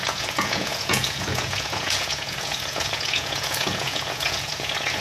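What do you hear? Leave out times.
Eggplant slices sizzling in hot oil in a frying pan, the sizzle starting suddenly as they go in. A wooden spatula stirs them, knocking against the pan now and then.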